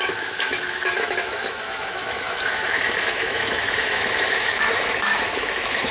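Electric stand mixer running steadily, its beater working creamed margarine as eggs are poured into the steel bowl. There are a few light clicks, and two sharper ones about half a second apart near the end.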